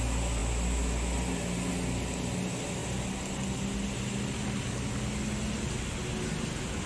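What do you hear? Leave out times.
Steady outdoor urban background noise: a deep rumble under an even hiss.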